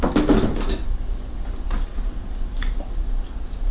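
Drink pouring from a plastic jug into a cup, ending within the first second. Then a few light, separate knocks and clinks of the jug and cups on the table, over a steady low hum.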